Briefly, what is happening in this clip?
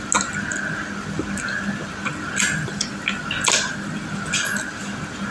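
Close-miked eating sounds of soft whipped-cream cake.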